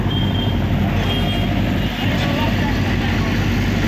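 Diesel engine of a JCB backhoe loader running steadily close by, with two short high beeps in the first two seconds.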